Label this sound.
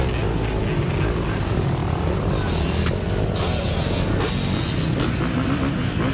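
motorcycle engine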